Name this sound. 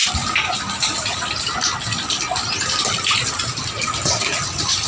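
water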